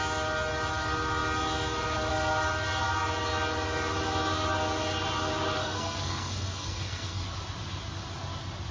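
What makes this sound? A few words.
train horn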